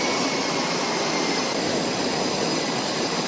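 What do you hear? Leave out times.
Jet aircraft engines running on a carrier flight deck.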